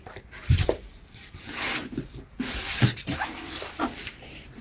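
Cardboard shipping carton being opened by hand: the flaps rustle and scrape as they are lifted and folded back, with a few dull thumps about half a second in and again about two and a half seconds in.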